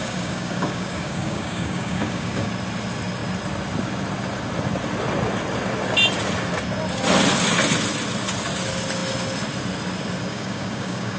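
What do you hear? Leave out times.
Kobelco hydraulic excavator's diesel engine running steadily while it loads river sand and gravel into a dump truck.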